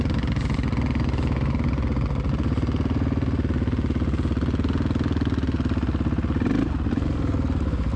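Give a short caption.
Honda XR-650R's big single-cylinder four-stroke engine running at low trail speed. Its pitch rises and falls briefly a few times with small throttle openings, and a few knocks come from the bike over the ground.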